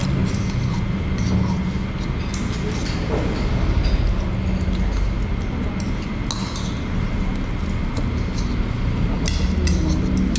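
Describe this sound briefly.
Forks and spoons clinking and scraping against ceramic plates and bowls during a meal, in scattered short clicks over a steady low background hum.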